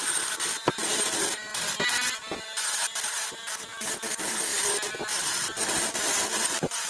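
Cordless rotary tool grinding a steel hammer head with a small abrasive bit, a continuous gritty, rasping grind with a few brief knocks and dips as the bit is moved across the metal.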